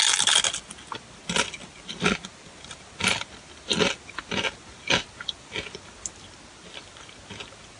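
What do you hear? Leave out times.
Paqui Zesty Salsa Verde tortilla chip bitten and chewed.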